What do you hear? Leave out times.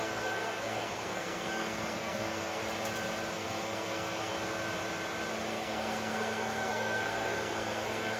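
A steady mechanical drone, a motor or fan running, with a low hum and a higher whine held throughout that waver slightly in strength.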